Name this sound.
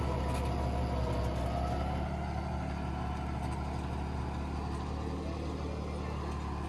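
tractor engine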